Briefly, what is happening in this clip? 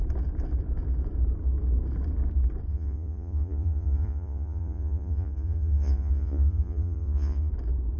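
Steady wind and road rumble on the microphone of a camera riding on a moving bicycle.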